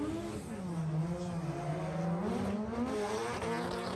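Two drift cars' engines at high revs in a tandem drift, the pitch dipping and then climbing again with throttle, over tyre squeal.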